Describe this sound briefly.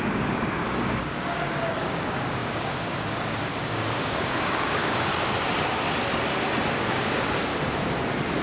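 Steady rushing running noise of an open-topped heritage tram in motion, heard from its open deck, with wind on the microphone.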